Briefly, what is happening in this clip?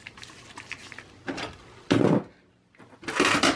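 Irregular clicks, knocks and light clinks of a blue plastic drive caddy, a solid-state drive and its small screws being handled and fitted together.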